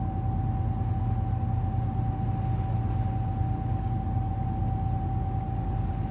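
Catamaran tender's engines running steadily under way at speed: a loud, even low drone with a constant high whine over it.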